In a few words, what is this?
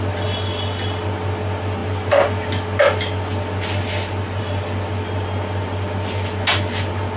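palette knife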